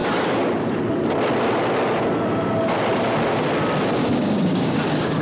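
A boat's engines running steadily at speed, a loud even drone.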